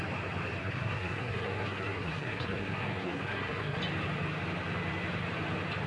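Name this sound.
gas burner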